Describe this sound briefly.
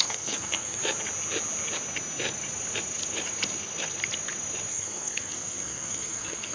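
A steady, high-pitched chorus of insects, with scattered soft clicks and smacks of someone chewing food.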